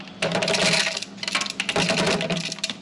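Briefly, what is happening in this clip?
Rinsed rice being shaken and tapped out of a metal mesh strainer into a plastic measuring cup.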